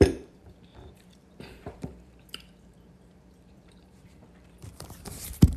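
A glass of iced water being drunk from and set down: a solid knock and small clicks of ice. Near the end, rustling and a sharp thump as the recording phone is handled and moved.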